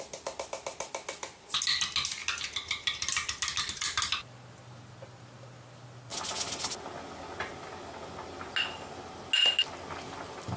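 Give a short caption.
Metal kitchen utensils working against dishes and a pan.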